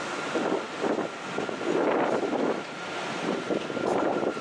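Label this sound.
wind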